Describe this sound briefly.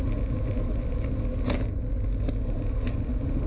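Heavy wind rumble on the microphone of a camera riding on a moving road bike, mixed with tyre-on-asphalt noise from the bunch of road bikes, with a few scattered sharp clicks.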